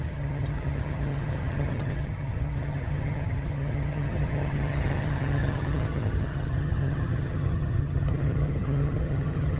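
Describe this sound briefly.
Steady road noise inside a moving car's cabin: a low rumble of tyres on the road mixed with engine hum.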